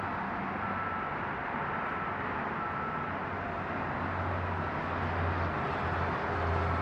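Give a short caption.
Steady traffic noise from a multi-lane highway below a high balcony, cars and trucks running past with a shifting low engine hum.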